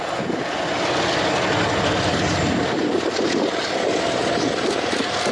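Diesel locomotive engine running with a steady rumble, with scattered short clicks over it.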